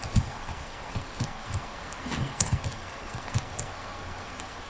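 Computer keyboard being typed on: irregular, uneven keystrokes, several a second.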